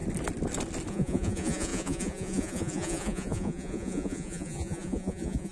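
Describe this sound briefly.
Mountain bike rattling and knocking over a rough dirt trail on a downhill run, with wind rumbling on the microphone.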